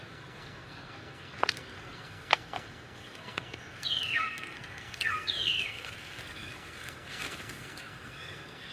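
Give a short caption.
Young monkeys squealing while they wrestle.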